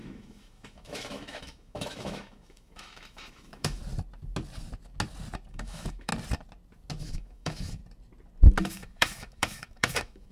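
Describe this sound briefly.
Trading cards and pack wrappers being handled on a table: a run of rustling, crinkling and tearing.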